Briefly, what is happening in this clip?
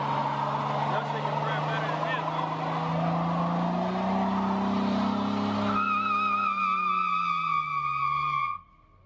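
Loud muscle-car engines rumbling.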